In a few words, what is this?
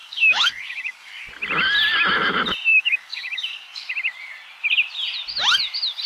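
horse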